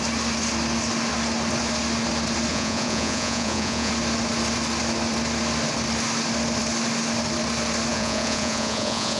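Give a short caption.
Ajax self-loading concrete mixer running steadily with a constant hum, its drum turning as it discharges wet concrete down the chute.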